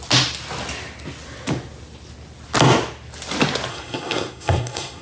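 Thick hand-soap slime being poked and pressed into bubbles by hand: a handful of short pops spread over a few seconds, the loudest a little under three seconds in.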